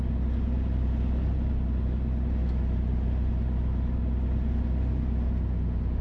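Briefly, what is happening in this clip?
Loaded triaxle dump truck's diesel engine running at a steady low hum as the truck drives along a dirt road.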